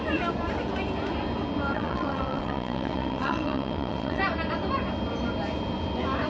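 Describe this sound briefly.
A Singapore MRT train heard from inside the carriage while running along the track: a steady rumble of wheels on rail with a faint high steady whine. The rumble grows louder and heavier.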